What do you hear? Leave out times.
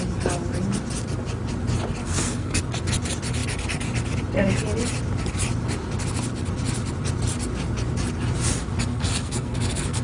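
Marker writing on a flip-chart pad: a faint, irregular run of quick scratchy strokes as words are written out.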